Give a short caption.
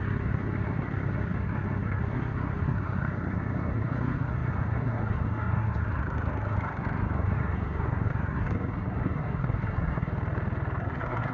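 IHC McCormick 423 tractor's diesel engine running steadily.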